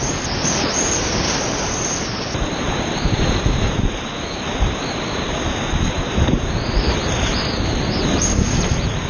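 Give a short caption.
Whitewater rapids rushing loudly around a kayak, heard close up from a camera on the paddler.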